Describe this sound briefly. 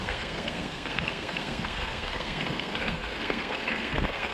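Wind buffeting the mountain bike's handlebar camera microphone as a heavy low rumble.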